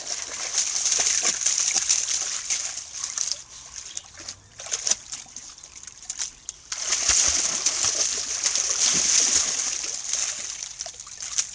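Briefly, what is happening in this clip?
A dog splashing and wading in a garden pond.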